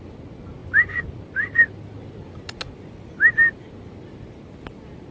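Three short two-note whistles, each sliding up and then holding briefly, with two quick sharp clicks between the second and third.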